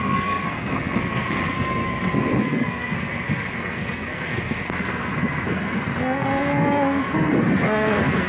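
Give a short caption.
Kawasaki KLE250 motorcycle engine running steadily under way, with wind rushing over the microphone.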